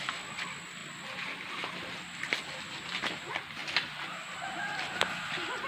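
Rural outdoor ambience with a chicken clucking in the background, its call wavering near the end, and scattered sharp crackles of steps on dry leaves and twigs.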